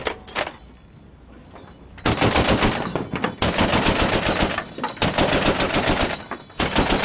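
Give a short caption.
Boat-mounted belt-fed machine gun firing.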